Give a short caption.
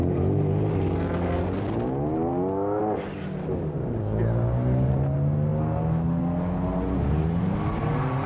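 A line of cars driving past one after another. Each engine's pitch slides as the car goes by, and the sound swells and fades with every passing car.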